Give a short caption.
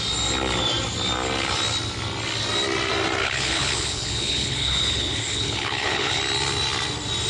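Align T-Rex 700E electric RC helicopter in aerobatic flight.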